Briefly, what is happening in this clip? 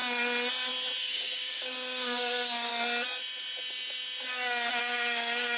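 Makita 18V cordless jigsaw cutting through a wooden board, sawing out a star shape from a drilled starter hole.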